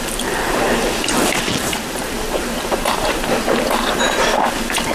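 Close-miked eating sounds: fingers squishing rice mixed with fried fish, and wet chewing of a mouthful with sharp mouth clicks and smacks scattered through, the loudest about one and a half seconds in.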